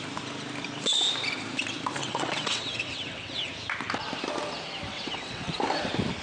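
Tennis being played on a hard court: sharp racket hits and ball bounces, footsteps, and short sneaker squeaks. The loudest hit comes about half a second in.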